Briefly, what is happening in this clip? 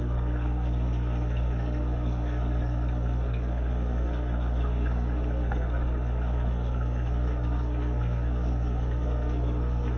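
Aquarium air stone bubbling steadily, a dense stream of air bubbles fizzing and popping at the water, over a steady low mechanical hum from the tank's equipment.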